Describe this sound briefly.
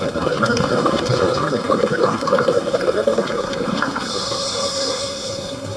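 A scuba diver breathing through a regulator underwater.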